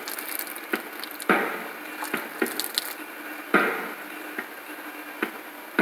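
Scattered sharp knocks or taps, about eight of them spread unevenly, several with a brief ringing tail, over a faint steady background.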